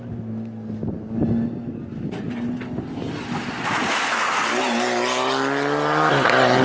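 Suzuki Swift rally car's engine at high revs as the car comes past close by and pulls away, the pitch climbing under acceleration with a brief break for a gear change about six seconds in.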